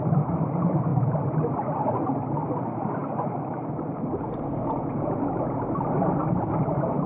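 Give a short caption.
Steady, muffled rush and gurgle of flowing stream water, with the sound dulled and the treble cut away.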